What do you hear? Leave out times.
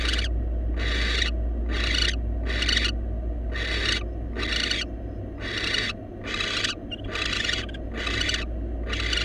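Barn owl giving long rasping hiss calls.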